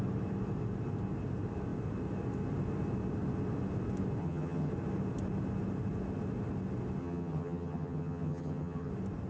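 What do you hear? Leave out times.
Steady in-flight cabin noise of a Fokker 100 jetliner.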